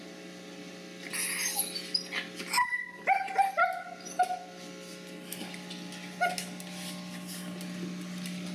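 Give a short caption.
A dog whimpering and giving short, high yips.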